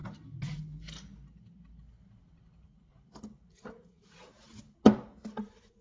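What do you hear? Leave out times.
A metal putty knife and a painted board being handled on a cardboard-covered table while sawdust is poured: a low rumble that fades out.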